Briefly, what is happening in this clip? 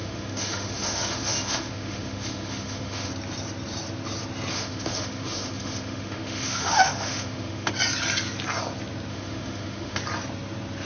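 A spatula stirring and scraping wheat flour in hot ghee in a metal kadhai as the flour is roasted.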